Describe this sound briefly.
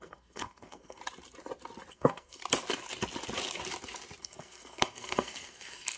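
Clear plastic shrink wrap being picked at and peeled off a cardboard trading-card blaster box.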